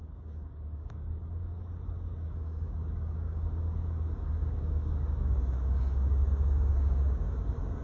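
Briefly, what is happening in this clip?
Car engine and road noise heard from inside the cabin.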